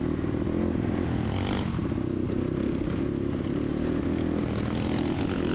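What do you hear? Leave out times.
Chinese 250 cc dirt bike engine running under load on a rough, rocky dirt track, the revs rising and falling with the throttle, with clattering from the bike jolting over ruts and stones.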